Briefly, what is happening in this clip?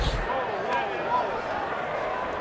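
Ballpark crowd murmur, many fans talking at once.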